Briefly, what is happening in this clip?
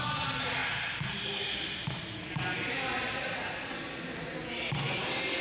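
Indistinct chatter of several voices echoing in a large sports hall, with balls bouncing and thudding on the floor.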